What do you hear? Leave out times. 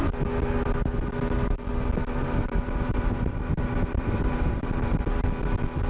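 Center-console motorboat's engine revving up under throttle.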